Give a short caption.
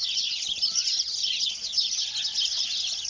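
Water pouring from a pipe into a concrete pool, a steady rush with birds chirping over it many times.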